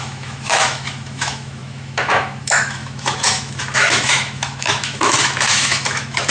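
Irregular clicks, taps and short rustles of hands handling a new WD Green SATA SSD and its packaging, over a steady low hum; the sharpest clicks come about half a second in and just past the middle.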